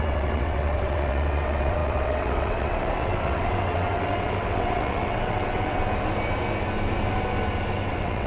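Inside a SICCAR 177 city bus under way: the steady drone of the engine and running gear, with a faint whine that rises a little in pitch and later falls again.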